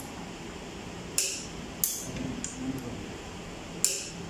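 Torque wrench tightening a nut on the front gear train of a Toyota 13Z forklift engine, giving four short, sharp clicks spread over a few seconds.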